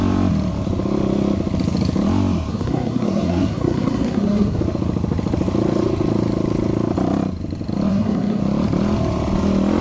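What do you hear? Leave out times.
Yamaha WR dirt bike engine heard from on board, revving up and down on and off the throttle through the turns, with brief drops as the throttle is shut off.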